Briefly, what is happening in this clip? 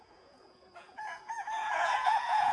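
A flock of roosters crowing again and again, one long crow after another, with hens and roosters clucking in between.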